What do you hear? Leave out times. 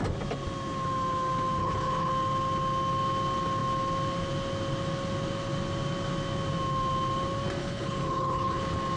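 Inside a glider cockpit in flight: a steady rush of airflow over the canopy under an audio variometer's continuous tone, which drifts slowly up and down in pitch as the rate of climb or sink changes.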